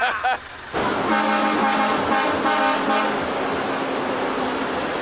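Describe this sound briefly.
Truck air horns blowing.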